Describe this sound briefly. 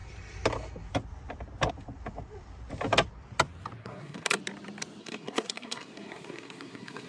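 Small open-end steel wrench clicking and clinking irregularly against the bolts and plastic dash tray of a Ford Super Duty as small 7 mm bolts are worked loose by hand, without a socket.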